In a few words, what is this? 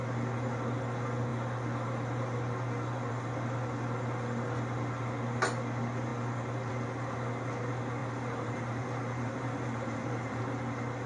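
bandsaw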